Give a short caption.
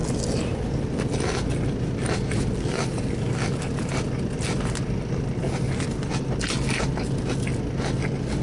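Close-up eating sounds: a salad of lettuce, chicken and boiled egg being bitten and chewed, with frequent short crisp crunches and clicks over a steady low hum.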